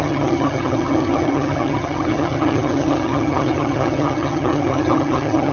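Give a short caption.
Steady machine-like hum with a fine crackle of thick tomato chutney bubbling in a pan.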